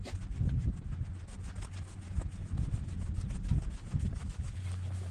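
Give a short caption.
Footsteps through dry grass, a run of rustling strokes over a low rumble of wind and handling on the microphone of a moving camera.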